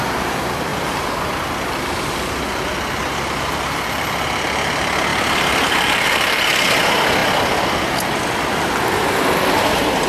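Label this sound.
road traffic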